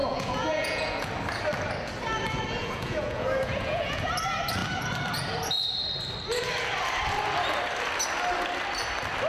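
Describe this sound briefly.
A basketball being dribbled on a hardwood gym floor, with the voices of players, coaches and spectators echoing through the large gymnasium.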